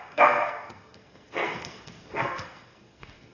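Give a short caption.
Pug barking repeatedly at a remote-controlled toy skunk.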